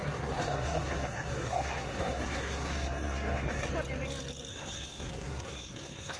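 Carnival parade crowd chatter over the steady hum of a vehicle engine, with a long wavering note that fades out about six seconds in.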